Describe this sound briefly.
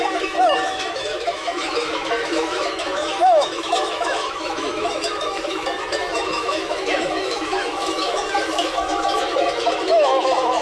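Many neck bells on a herd of goats clanking and ringing together as the herd moves, with goats bleating now and then.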